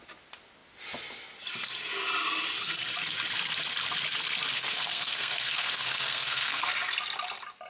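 A few sharp clicks as a 3D-printed plastic plug is pressed into a stainless steel sink drain, then the tap runs, water splashing into the sink onto the plugged drain, from about one and a half seconds in until it fades off near the end.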